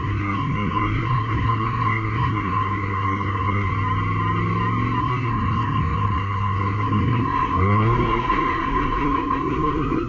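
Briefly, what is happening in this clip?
Ford F-150 pickup doing a burnout: its engine is held at high revs while the spinning rear tyres give a high, wavering squeal.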